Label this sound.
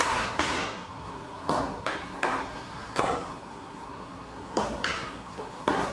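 tapping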